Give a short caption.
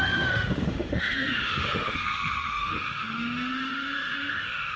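BMW E36 sedan drifting.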